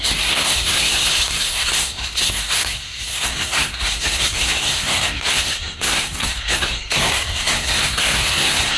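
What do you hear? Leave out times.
Aluminium foil being crumpled by hand as it is wrapped around a chicken into a ball, crinkling and crackling irregularly, with a couple of brief lulls.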